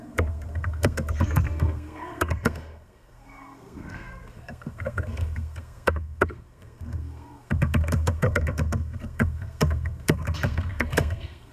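Computer keyboard being typed on, in three bursts of rapid keystrokes with short pauses between, stopping shortly before the end.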